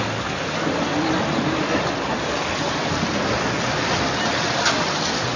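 Steady rush of strongly flowing water at a bridge, with one short click about five seconds in.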